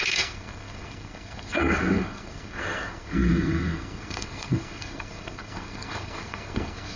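Five-week-old Yorkshire terrier puppies moving about on a tile floor: light clicks of small claws on the tiles, and a few soft, short sounds about half a second, one and a half and three and a half seconds in.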